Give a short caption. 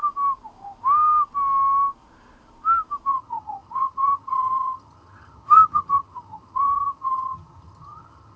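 A person whistling a tune: short notes that slide up and down, with brief pauses between phrases.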